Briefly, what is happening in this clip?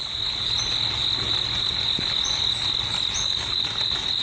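Night-time insect chorus.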